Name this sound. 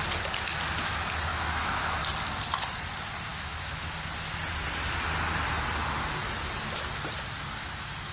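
road traffic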